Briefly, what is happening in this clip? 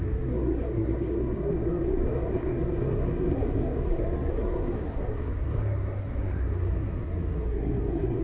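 Suzuki Gladius 400's V-twin engine under way on track, its pitch climbing under acceleration and dropping back at gear changes and lift-offs several times.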